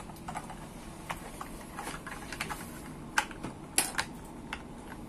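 Plastic Lego pieces clicking and tapping as they are handled: irregular small clicks, a few a second, the sharpest two about three and a half and four seconds in.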